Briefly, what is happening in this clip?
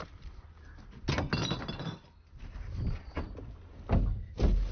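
Gloved hands rummaging through a wheelie bin of rubbish: plastic packaging and bags crackling and rustling, with repeated sharp knocks and clatters as containers and cans are moved about.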